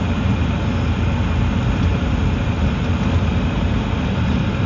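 Car running along a lane, heard from inside the cabin: a steady low engine and tyre rumble with no distinct events.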